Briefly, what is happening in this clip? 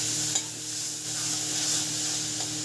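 Masala of onions and ground spices sizzling in hot oil in a kadhai, with a metal spatula stirring and scraping against the pan.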